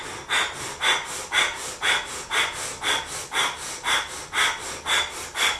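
Kundalini breath of fire: a woman's rapid, rhythmic breathing through the nose, short puffs at an even pace of about two a second.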